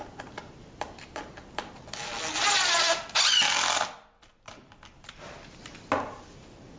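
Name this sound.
impact driver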